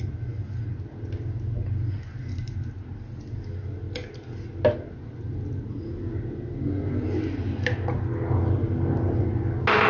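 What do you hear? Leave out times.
Sweetened condensed milk being emptied from a metal can into a plastic blender jar of canned peaches: mostly quiet, with a few light taps of utensil on can.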